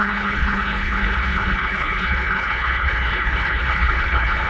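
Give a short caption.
Motorcycle engine running on the move over a steady low rumble.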